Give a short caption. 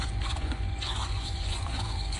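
Freezer frost being bitten and crunched.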